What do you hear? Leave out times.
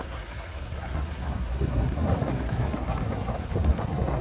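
Vintage tractor engine running, its level rising and falling unevenly.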